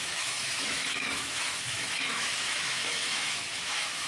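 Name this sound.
stirring pan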